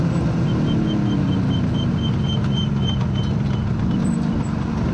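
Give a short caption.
Suzuki GT750 A's two-stroke three-cylinder engine running under way. Its pitch rises and falls several times as the bike speeds up and eases off.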